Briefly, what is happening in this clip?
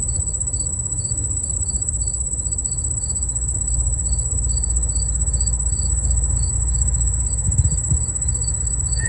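Insects keep up a steady high-pitched chorus.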